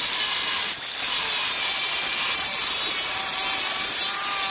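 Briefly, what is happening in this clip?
An angle grinder with a cut-off wheel cutting through a Ford Ranger's steel frame rail, with a loud, steady grinding hiss.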